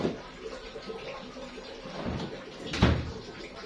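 Two sharp kitchen knocks, one at the start and a heavier, deeper one about three seconds in, over the steady hiss of donuts frying in oil.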